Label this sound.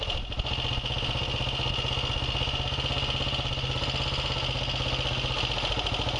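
motorcycle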